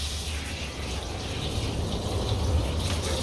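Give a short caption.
Water from a garden hose splashing steadily onto a small dog and the wet concrete floor as the dog is rinsed during its bath.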